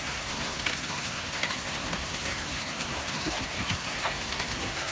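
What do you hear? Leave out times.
Heavy rain mixed with hail falling in a steady hiss, dotted with sharp ticks of hailstones striking.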